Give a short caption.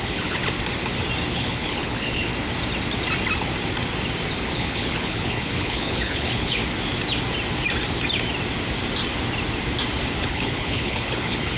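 Natural bush ambience: a steady high-pitched insect trill that fades in and out, with a fainter pulsing trill above it, and scattered short bird chirps over a low background hiss.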